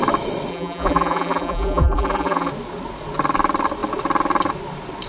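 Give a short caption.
Underwater sound of scuba breathing through a regulator.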